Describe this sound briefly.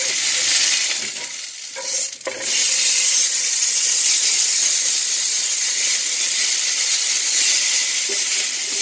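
T-bone steak searing in a hot greased frying pan on a stovetop.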